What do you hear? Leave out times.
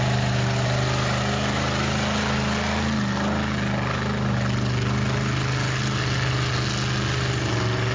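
Engines of lifted pickup mud trucks held at high revs while plowing through a mud bog, with mud and water thrown up by the tyres. The engine pitch drops and climbs again several times as the throttle is eased and reapplied.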